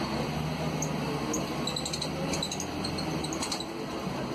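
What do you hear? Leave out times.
Cabin sound of a Mercedes-Benz O500 UA articulated bus underway: its OM457LA six-cylinder diesel drones.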